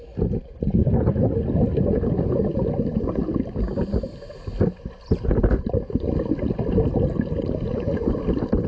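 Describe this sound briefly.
Scuba regulator breathing recorded underwater: a steady bubbling rumble of exhaled air.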